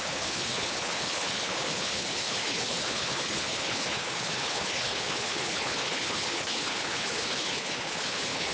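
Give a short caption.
Waterfall.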